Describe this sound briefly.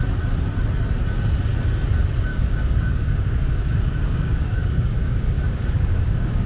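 Steady rumble of city road traffic, cars and heavier vehicles passing, growing a little louder about half-way through. A brief high, pitched tone sounds about half-way through.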